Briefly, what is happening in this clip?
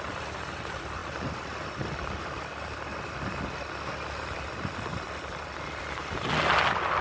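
Steady running and road noise of a moving vehicle, heard from on board.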